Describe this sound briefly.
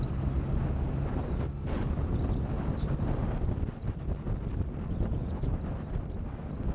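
Honda Rebel motorcycle engine running under way, with steady wind noise on the microphone. Past the two-thirds mark the wind drops away as the bike slows, and the engine note shifts up and down as it comes to a stop in traffic.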